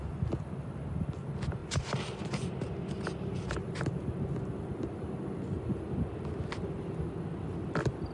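Steady low rumble of an approaching freight train's diesel locomotives, still out of sight. A few sharp clicks and scrapes stand out over it, the loudest about two seconds in and another near the end.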